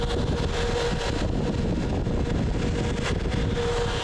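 Cooling fans of a pair of running Ku-band TWT amplifiers, a steady whir with a constant hum and heavy low rumble; the rumble drops away near the end.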